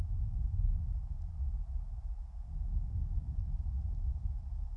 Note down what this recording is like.
The contact mics are simple self made piezos, but using TritonAudio BigAmp Piezo pre-amplifiers, which are very effective. They reveal bass frequencies that previously I had no idea were there.